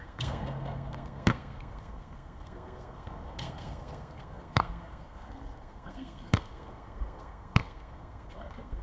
Poznan, Sobieskiego housing estate - late evening horse game
a bunch of teenagers playing horse at the nearby basketball court. talking about the score and cursing heavily. the sound of basketball bouncing off the tarmac reverberates off the huge apartment buildings and around the estate.